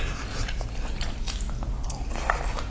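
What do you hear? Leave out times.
A person chewing and biting food close to the microphone: a continuous run of irregular wet mouth clicks and small crunches.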